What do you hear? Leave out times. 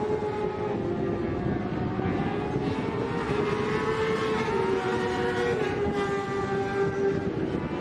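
Several sport motorcycles racing at high revs, their engine notes overlapping and rising and falling in pitch as they accelerate and pass.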